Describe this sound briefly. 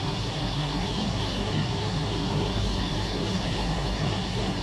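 Cessna 172SP's four-cylinder Lycoming engine and propeller droning steadily, heard from inside the cockpit on final approach.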